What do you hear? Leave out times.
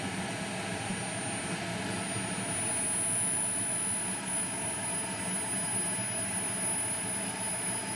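Small turbine engine of an RC Jet Legend CT-114 Tutor model jet running: a steady high-pitched whine over a rushing noise.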